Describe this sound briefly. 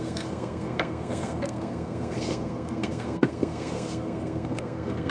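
A cable being pulled up through a rubber grommet in a boat console: rubbing and scraping with a few sharp knocks. Under it runs a steady low hum.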